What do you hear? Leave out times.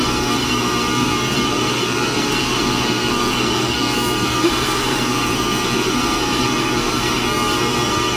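Steady electrical mains hum with a buzz, unchanging throughout.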